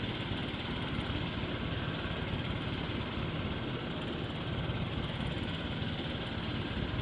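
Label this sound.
boat engine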